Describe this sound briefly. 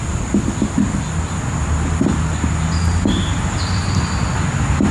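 Light plastic clicks and knocks from a dash speaker and its wiring connector being handled and reconnected.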